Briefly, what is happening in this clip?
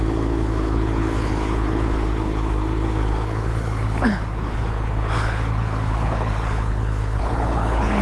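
2005 Suzuki GSX-R600's inline-four idling steadily while a few vehicles pass with falling pitch.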